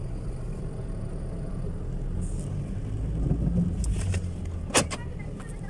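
Low, steady rumble of an idling car, with two short, sharp knocks just over a second apart near the end.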